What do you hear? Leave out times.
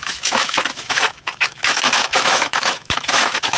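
A block of ice being smashed into chunks in a plastic basin.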